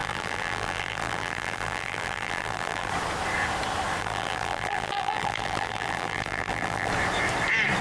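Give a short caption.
Swans honking.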